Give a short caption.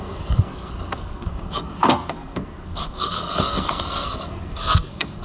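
Plastic push clips being pried and snapped out of a 2006 Chevy Silverado's plastic grille cover with pliers and a pick: scattered sharp clicks and knocks.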